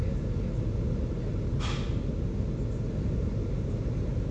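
Steady low rumble in the background, with one brief scratchy noise about two seconds in.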